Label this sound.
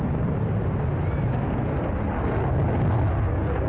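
jet engine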